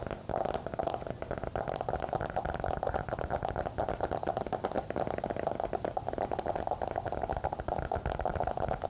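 Fingertips and fingernails tapping rapidly on the hardcover of a children's picture book, mixed with tapping on a second, black object, giving a dense, continuous stream of quick taps.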